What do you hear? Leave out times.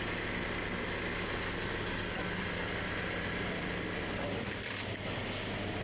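Automatic cap-strap sewing machinery running, a steady hum under a constant hiss.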